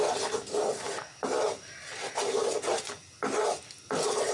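A wooden spoon scraping and stirring a thick, sticky chocolate mixture around a metal pot. The mixture is cooking on low heat. The rasping strokes come unevenly, roughly one a second, with short pauses between them.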